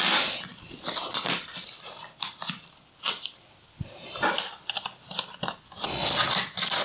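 Laptop bottom cover being pried open with hand pry tools: a short scrape at the start, a few light clicks and ticks of tools on the case and table, then a crackling scrape as a plastic pry tool is worked into the seam near the end.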